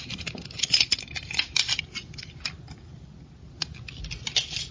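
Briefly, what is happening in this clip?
Hard plastic shell of a Hasbro i-Dog toy being handled and taken apart: scattered sharp plastic clicks and knocks, with two busier stretches of clicking and scraping.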